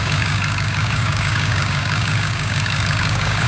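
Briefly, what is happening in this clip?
Vintage tractor engine running steadily and loudly under load while it pulls a plough through the soil.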